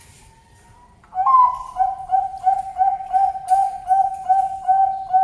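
Male Bangkok-strain zebra dove (perkutut) cooing. A rising opening note comes about a second in, then a quick run of short coos, about three a second, that draws into a longer held note near the end.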